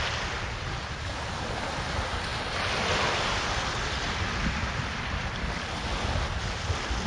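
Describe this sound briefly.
Lake Michigan waves washing onto the shore.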